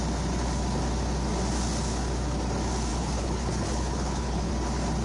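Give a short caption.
Motorboat running at speed through choppy lake water: a steady engine drone under the rush and hiss of water spraying off the hull. Wind buffets the microphone.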